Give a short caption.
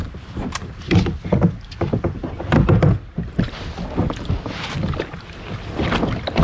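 Plastic sit-on-top kayak hull knocking, thudding and rubbing irregularly as the paddler shifts his weight, reaches over the bow and begins climbing out into shallow water.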